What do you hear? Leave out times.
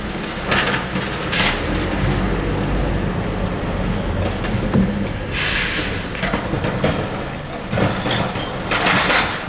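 Rear-loading garbage truck running at the curb, with repeated knocks and bangs as recycling carts are tipped and emptied into its hopper.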